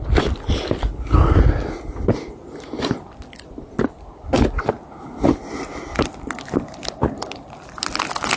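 Footsteps crunching on gritty granite and gravel: scattered crunches, then a quicker, louder run of them near the end.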